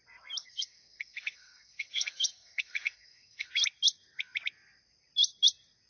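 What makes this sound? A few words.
quail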